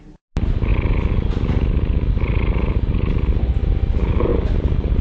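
Domestic cat purring steadily, close to the microphone; the purr starts about half a second in.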